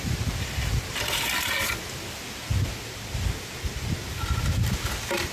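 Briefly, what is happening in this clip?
Wooden plank scraping and dragging over gritty concrete as it is levered aside.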